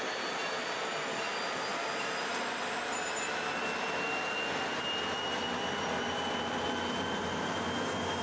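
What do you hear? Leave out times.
New Jersey Transit passenger coaches rolling past close by as the train picks up speed, with a whine that rises slowly in pitch.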